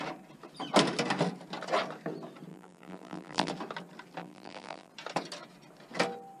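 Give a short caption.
Clattering and knocking of metal computer parts and casings being handled and pulled apart, in irregular bursts of sharp clicks. A bird chirps faintly a few times.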